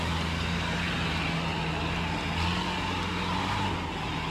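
Lifted off-road pickup truck's engine pulling under load up a steep dirt climb, holding a steady deep drone at fairly constant revs.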